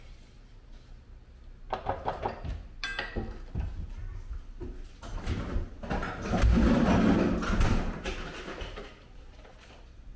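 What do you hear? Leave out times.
Kitchen handling noises: scattered knocks and clatters of dishes, lids and cupboard or drawer doors.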